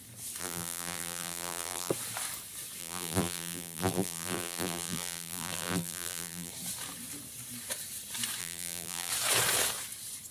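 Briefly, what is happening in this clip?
Rustling and shuffling of bedding and clothing as people move and sit up inside a tent, with scattered short knocks and a few low mumbled vocal sounds.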